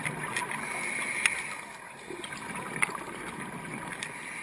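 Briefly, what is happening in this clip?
Underwater sound of scuba breathing through a regulator: exhaled bubbles gurgling.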